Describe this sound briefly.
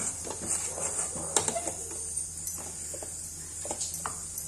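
Wooden spatula stirring and scraping a thick rice-flour and jaggery dough in a steel pan, with scattered light knocks and clicks.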